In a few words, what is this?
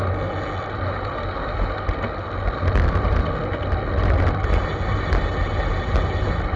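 wind noise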